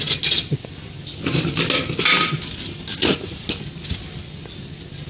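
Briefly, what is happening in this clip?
Metal clanking and rattling from a homemade wagon's steering linkage (steel square-tube axle, pivot bolt and perforated metal strap) as its handle bracket is worked by hand.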